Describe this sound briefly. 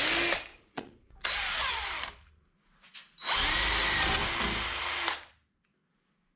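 Power drill boring into the corroded steel pivot pins of a 1968 VW Beetle pedal cluster: a short burst.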